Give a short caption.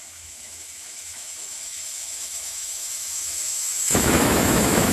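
Aluminium pressure cooker whistling: the weight valve vents steam in a loud, steady hiss with a thin high whistle, a sign the cooker has come up to pressure.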